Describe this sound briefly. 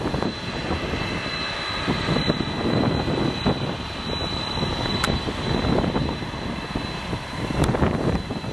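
Boeing 747-400's jet engines running at low power as the airliner taxis.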